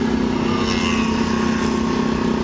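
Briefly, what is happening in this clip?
Traffic noise heard from inside a moving car: the car's own engine and road noise, with other cars and motorcycles driving alongside.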